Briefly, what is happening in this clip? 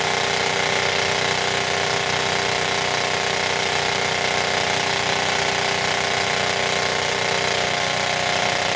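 G&G ARP 556 airsoft electric gun firing without pause on full auto, its trigger held down and the gearbox cycling at a steady rate through a sustained stress run.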